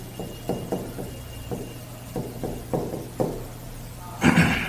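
Chalk tapping and scratching on a blackboard as words are written: a string of short, faint strokes over a low steady hum. A brief breath-like voice sound comes near the end.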